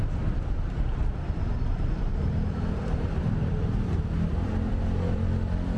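Steady street traffic noise with motor vehicle engines running close by; a deeper engine hum comes in about two seconds in.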